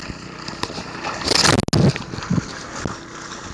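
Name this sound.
splashing water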